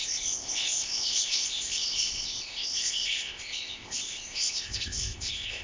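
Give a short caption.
A songbird chirping and twittering without a pause, a quick run of short, high notes.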